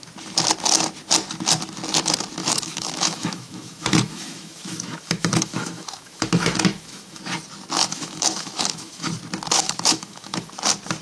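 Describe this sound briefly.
MF8 Gigaminx puzzle being turned by hand: a continuous run of quick plastic clicks and clacks as its faces are twisted, coming in uneven runs with short pauses.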